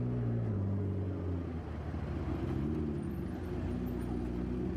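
McLaren's twin-turbo V8 running at low revs as the car pulls away slowly, the engine note rising and falling briefly about three seconds in, over city traffic noise.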